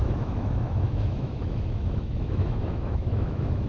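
Wind buffeting the microphone over the wash of small waves breaking along the shore: a steady, loud rushing noise with a heavy low rumble.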